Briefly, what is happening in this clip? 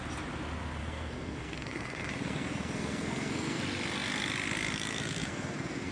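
Engine and road noise heard from a moving vehicle: a steady low rumble.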